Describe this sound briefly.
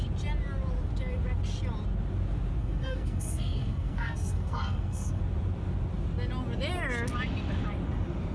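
Steady low road and engine rumble heard inside a moving car's cabin at highway speed, with voices talking quietly over it.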